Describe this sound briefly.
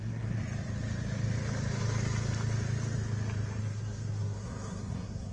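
A motor vehicle passing.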